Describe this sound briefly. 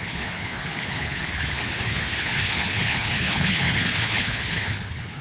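Round Up amusement ride machinery running.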